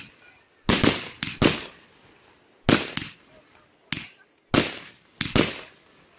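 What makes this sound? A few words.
fireworks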